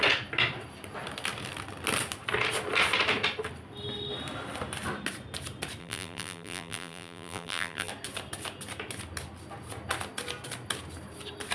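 A tarot deck being shuffled by hand, with the cards clicking and slipping against each other in quick succession. There are louder flurries in the first three seconds.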